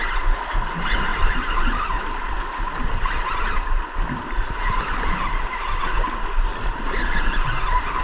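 Spinning reel being cranked in against a hooked Arctic char, with a steady whine from the reel over wind on the microphone.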